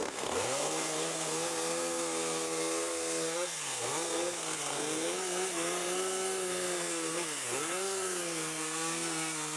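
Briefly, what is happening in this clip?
Two-stroke gas chainsaw running continuously while carving into a block of wood. The engine note sags and recovers several times as the chain is pushed into the wood and eased off.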